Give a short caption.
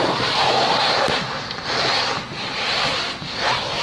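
Continuous rustling and rubbing noise from a handheld phone's microphone brushing against clothing during a climb down a staircase, with a few sharp knocks.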